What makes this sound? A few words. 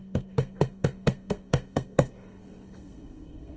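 tapping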